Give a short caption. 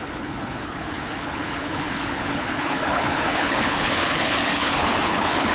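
A car passing on a wet road.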